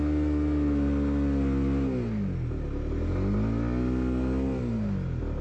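Motorcycle engine revved hard twice, its pitch climbing, holding and then dropping away each time, as the bike labours through mud.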